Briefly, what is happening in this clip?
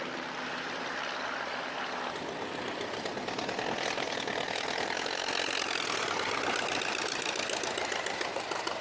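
Vintage light aircraft piston engines and propellers.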